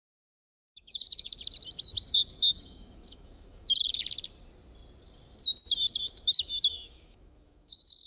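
A songbird singing: bright chirps and quick warbled phrases in several bursts, starting about half a second in, over a faint low rumble.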